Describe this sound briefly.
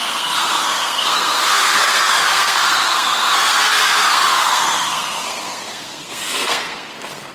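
Electric power tool running steadily.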